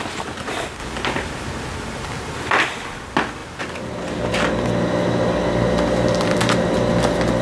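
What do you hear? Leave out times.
A kitten's claws catching and scratching on curtain fabric as it climbs, giving scattered clicks and short rustles.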